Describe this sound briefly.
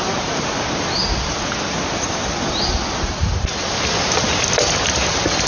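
Outdoor ambience.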